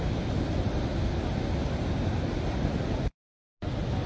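Floodwater pouring over the edge of a road and churning below, a steady loud rush of water. The sound cuts out completely for about half a second a little after two and a half seconds in, then resumes.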